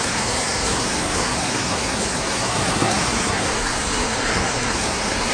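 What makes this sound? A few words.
rushing water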